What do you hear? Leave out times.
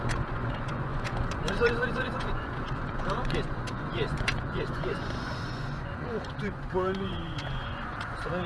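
Steady engine and tyre noise heard from inside a moving car's cabin.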